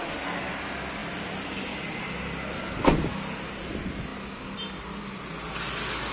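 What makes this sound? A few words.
car door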